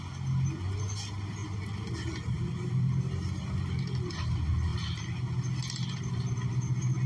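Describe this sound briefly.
Cabin sound of a New Flyer XN40 city bus under way, its Cummins Westport L9N natural-gas engine and Allison transmission giving a steady low hum.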